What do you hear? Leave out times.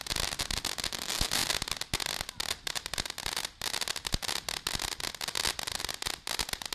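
Ground fountain firework spraying sparks.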